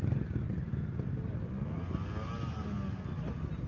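Trials motorcycle engine running with a chugging idle, revved once about one and a half seconds in, the pitch rising and then falling back.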